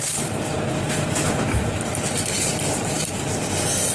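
Light clinks and knocks of tableware being handled, with one soft low thump a little before the middle, over a steady background hum.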